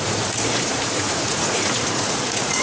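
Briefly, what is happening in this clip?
Chopped onions sizzling steadily in hot oil in a kadai, being sautéed. Now and then a slotted steel spatula stirs them, with sharp scrapes and clinks against the pan.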